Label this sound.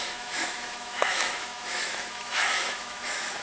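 breathing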